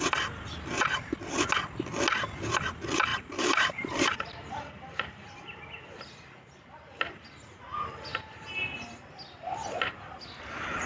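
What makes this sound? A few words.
knife chopping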